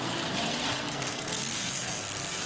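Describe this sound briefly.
Demolition derby cars' engines running and revving, their pitch rising and falling, with a steady background of noise.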